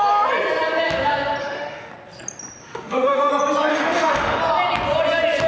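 Players' voices calling out across a gym, over a basketball bouncing on the wooden floor, with a quieter spell about one and a half seconds in.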